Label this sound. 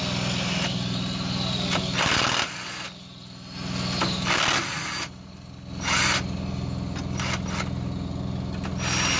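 power tool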